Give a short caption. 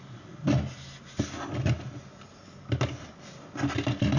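A small plastic LEGO car handled and turned around on a tabletop: a scatter of separate knocks and short scraping and rolling noises with quiet gaps between them.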